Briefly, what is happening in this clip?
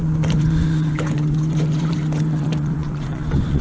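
Wooden rowboat being rowed: a few faint knocks of the oars working in their oarlocks, under a steady low hum and wind rumbling on the microphone.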